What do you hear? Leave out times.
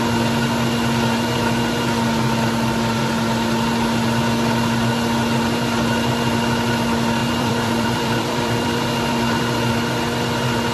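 Countertop blender running steadily at high speed, blending a thick fruit smoothie: a constant motor hum and whir that does not change in pitch or level.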